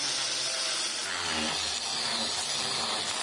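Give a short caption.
Handheld angle grinder with a core bit cutting a round hole into a stone slab.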